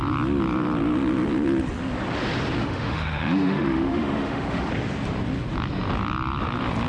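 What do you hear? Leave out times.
Motocross dirt bike engine running hard under race conditions, its pitch climbing and dropping again and again as the rider revs through the gears, over a steady rush of wind and engine noise.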